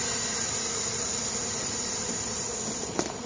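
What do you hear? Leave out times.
Insects buzzing steadily.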